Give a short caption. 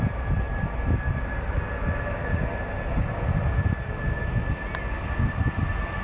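Airbus A320-family airliner's twin jet engines spooling up to takeoff thrust.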